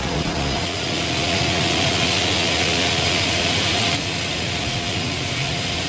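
Sliding table saw and its dust extractor running with a steady whir and a faint steady whine, not cutting. The sound drops a little about three and a half seconds in.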